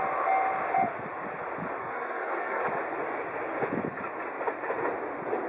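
Japanese railroad crossing warning alarm ringing in repeated tones, about two a second, that stops about half a second in. A Sōbu Main Line train's running noise with wheel clacks over the rails carries on as the crossing clears.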